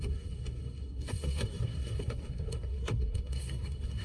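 Gloved fingers pressing and fumbling at the plastic overhead console trim while feeling for its release clips: scattered small plastic clicks and taps, with one sharper click about three seconds in, over a steady low hum.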